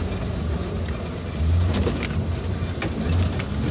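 Off-road 4x4's engine running low, heard from inside the cabin as it crawls over a rough dirt track, swelling twice as it works harder. Sharp knocks and rattles from the body and suspension come about two and three seconds in.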